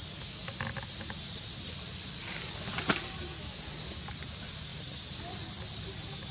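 Steady high-pitched hiss of an insect chorus. A few faint clicks come about half a second in, and a single sharp click about two and a half seconds in.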